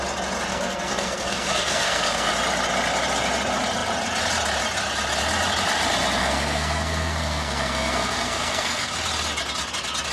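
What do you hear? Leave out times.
Sturmgeschütz assault gun's engine running as the tracked vehicle pulls away.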